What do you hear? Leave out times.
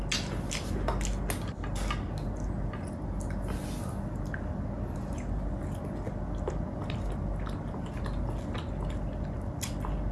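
Close-miked chewing and biting of pork adobo and rice, wet and squishy, with scattered sharp clicks or crunches.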